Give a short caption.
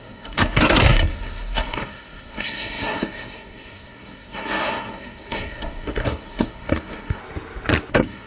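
Handling noise from the recording phone as it is moved and covered.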